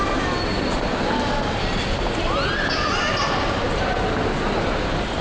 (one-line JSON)
{"title": "dubai, airport, duty free zone", "date": "2011-02-14 14:14:00", "description": "walking inside the airports duty free zone - beeps of the cash machines, people passing by and talking in different languages, an anouncement\ninternational soundmap - social ambiences and topographic field recordings", "latitude": "25.26", "longitude": "55.37", "altitude": "3", "timezone": "Asia/Dubai"}